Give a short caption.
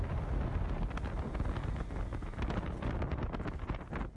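Loud, steady wind rush buffeting a phone's microphone while riding a motorbike, a deep rumbling roar with no clear engine note standing out.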